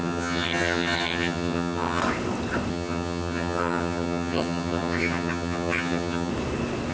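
Close-up mouth sounds of chewing spicy tteokbokki rice cakes, with light clicks of metal chopsticks against the pan. There are soft puffs of breath through pursed lips, about half a second in and again near the end, as she copes with the chilli heat.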